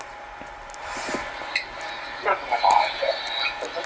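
A person's voice, faint, in short broken snatches of speech, with a few small clicks.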